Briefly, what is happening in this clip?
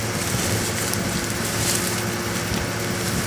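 Vehicle engine idling steadily, a constant low hum under an even hiss.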